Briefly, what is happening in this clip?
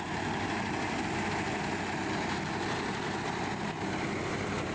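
Sonalika 50 DI three-cylinder diesel tractor engine running steadily under load as it drives a straw reaper, with the reaper's machinery running along with it.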